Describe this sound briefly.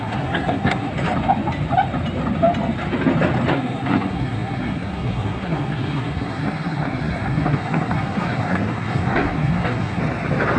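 Kobelco crawler excavator's diesel engine running steadily, with frequent knocks and clatter of the machine working in rock and gravel.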